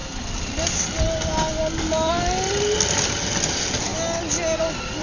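A quiet voice making short wordless sounds, over a steady background of rumble and hiss.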